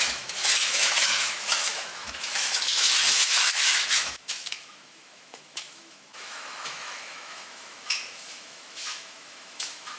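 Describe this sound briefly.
Hurried rustling, crumpling and scraping of paper with scattered thumps as things are rummaged through and tossed aside.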